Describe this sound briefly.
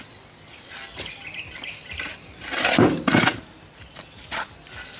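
A shovel scraping into soil and throwing it against the base of a steel-drum kiln for coconut-shell charcoal, packing earth around the drum's foot.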